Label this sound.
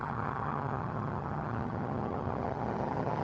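freight train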